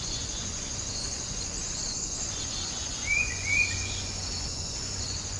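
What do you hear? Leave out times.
Small birds calling at a seed feeder.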